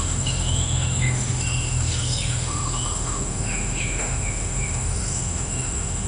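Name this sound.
insects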